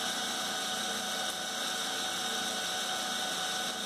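Clausing 5914 lathe running steadily at a raised speed, its motor and Reeves variable-speed belt drive turning with a steady whir of several tones. The hydraulically opened pulley has the belt sitting deep between its plates: the Reeves drive is working.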